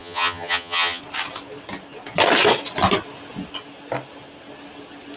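Plastic speed cube being turned quickly while it is scrambled, quick flurries of sharp plastic clicks. About two and a half seconds in comes a louder clatter, then only a single click near the end.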